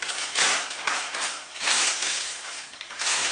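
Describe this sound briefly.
Plastic wrap and cardboard packaging rustling, crinkling and tearing as a large floor mirror is unwrapped.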